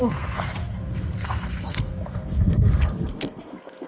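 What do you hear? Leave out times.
Bare feet squelching and sloshing through soft pluff mud and shallow water.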